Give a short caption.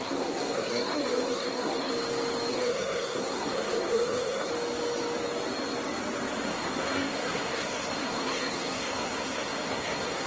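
Hoover SpinScrub upright carpet cleaner switched on and running while it is pushed over a rug: steady, loud motor noise with a constant whine over it.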